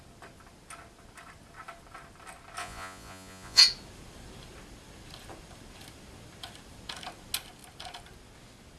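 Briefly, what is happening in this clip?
Hex key turning in the socket-head cap screws of an aluminium CNC router carriage plate: a run of small metal clicks and ticks as the key is worked and reseated.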